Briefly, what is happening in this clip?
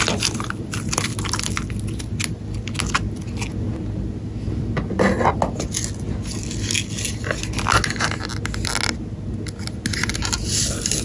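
Hands squishing and pulling soft clay and slime, with sticky crackling, tearing sounds and scattered clicks.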